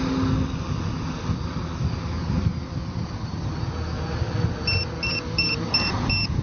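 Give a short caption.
F330 quadcopter's motors and propellers whirring in flight.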